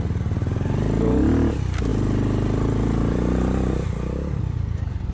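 Motorcycle engine running on a rough dirt track, the revs climbing about a second in. A sharp click comes about two seconds in, and the engine runs steadily until the revs dip near four seconds.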